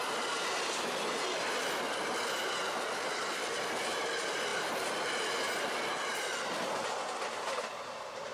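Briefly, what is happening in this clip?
Amtrak passenger train led by a GE P42DC diesel locomotive blowing its horn for a grade crossing: three chords, long, short, long.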